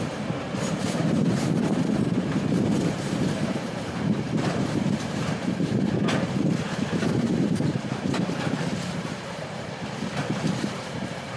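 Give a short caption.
Container flat wagons of a long freight train rolling past: a steady rumble and clatter of steel wheels on the rails, swelling and easing, with a few sharp clicks.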